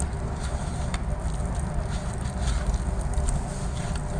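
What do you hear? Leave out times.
A hand squishing and kneading a soft mash of boiled pumpkin and gram flour in a glass bowl, soft wet patting and squelching. More gram flour is being worked in to stiffen a mash that has turned watery.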